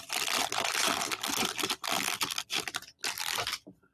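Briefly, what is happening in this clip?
Foil trading-card pack wrapper crinkling and rustling as it is handled and torn open.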